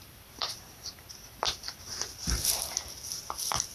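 Silicone pop-it fidget toy being pressed by hand: three sharp pops spread over a few seconds, with soft rubbing of fingers on the silicone between them.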